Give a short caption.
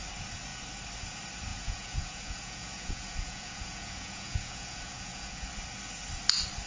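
Kettle-shaped butane jet-flame lighter hissing steadily as it burns.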